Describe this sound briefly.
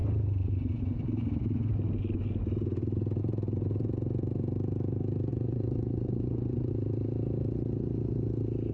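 Off-road vehicle engine running while driving across sand.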